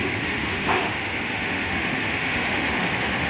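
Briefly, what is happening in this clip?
Long freight train of open-top wagons rolling past: a steady rumble and hiss of steel wheels on the rails.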